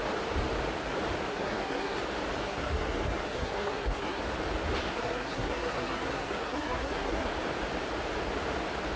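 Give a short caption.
Steady background hiss and low rumble of an open microphone with no one speaking.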